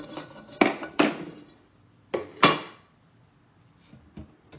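Metal can lid being pried off with a paint-can key: four sharp metallic clicks and clanks with a short ring, two about a second in and two more around two and a half seconds, followed by a few faint small clicks.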